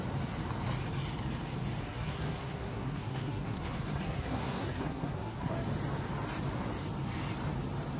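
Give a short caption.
Fire engine's diesel engine running with a steady low drone.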